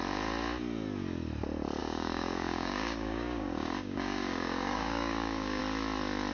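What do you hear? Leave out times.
Off-road trail motorcycle engine revving up and down over and over as it rides a steep dirt trail.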